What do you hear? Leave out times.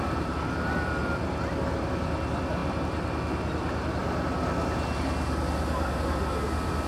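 Fire engine running steadily, a constant low drone under voices talking in the background.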